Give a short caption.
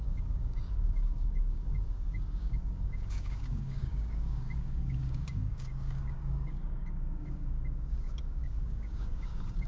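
Cabin sound of a 2012 Renault Sandero Stepway in slow city traffic: engine and road rumble.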